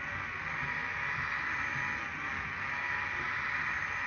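Small DC motor with a brass spur-gear reduction box running with a steady high whine as it turns a miniature paddle wheel lifting sand.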